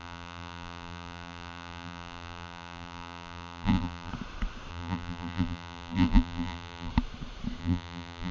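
Steady hiss of small waves breaking on a pebble shore. About three and a half seconds in, a run of irregular knocks and thumps close to the microphone starts and becomes the loudest sound.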